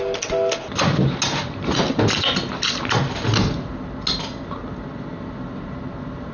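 Close-up chewing of springy, chewy grilled conch meat: an irregular run of wet clicks and smacks for about three seconds, then two single clicks.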